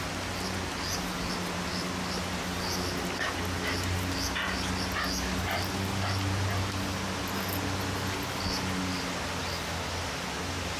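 Shiba inus whining faintly while being petted, with a few clicks around the middle, over a low steady hum.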